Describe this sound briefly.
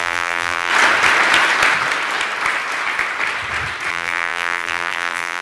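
Audience applauding: a dense patter of many hands clapping that starts at once, eases a little.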